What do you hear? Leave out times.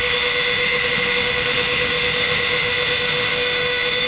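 S107c mini RC helicopter's small electric rotor motors whining.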